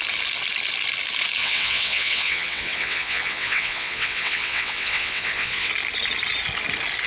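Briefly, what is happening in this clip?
Sausages sizzling in a frying pan over a small wood-burning bush box stove, a steady hiss with scattered pops.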